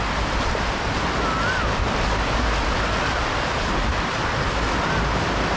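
Gentle surf washing in over a flat sandy beach: a steady wash of water noise. A faint short wavering whistle comes four times over it.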